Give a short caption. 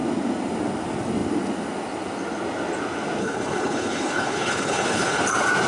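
Sri Lanka Railways diesel train horn.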